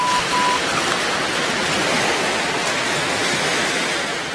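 Gentle surf washing on a sandy beach, a steady hiss of small waves, with two short high beeps just under half a second in.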